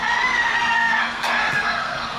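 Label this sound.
rooster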